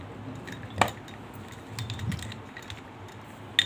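A few sharp clicks and clinks as a battery jumper cable is handled, its metal clamp heads knocking about; the loudest click comes near the end.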